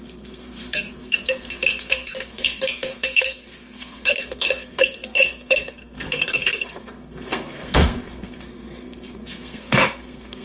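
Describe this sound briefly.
A metal table knife clinking and scraping against the inside and rim of a glass jam jar in quick clusters of sharp, ringing clicks as the jam is dug out onto a plate. A couple of duller knocks come later on.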